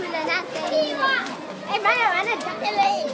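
Schoolchildren's voices: several children talking and calling out at once, high-pitched and overlapping, with no clear words.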